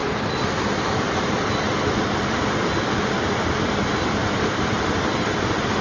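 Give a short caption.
Furnace blower motor, a permanent-split-capacitor motor with its run capacitor in circuit, running steadily under load on 120 volts: an even, unbroken rush of moving air and motor hum.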